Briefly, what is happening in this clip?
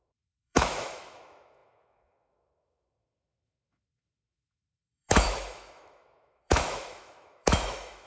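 Pistol shots fired one at a time, about thirteen in all: a single shot early on, a pause.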